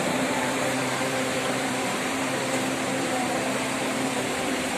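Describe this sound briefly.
Paddlewheel pond aerators running: a steady mechanical hum from their motors over a continuous splashing wash of churned water.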